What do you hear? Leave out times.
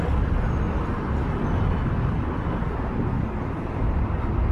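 Downtown street traffic running steadily, with wind buffeting the microphone in uneven low rumbles.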